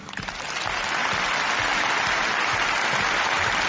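Applause from a crowd, swelling in over the first second and then steady.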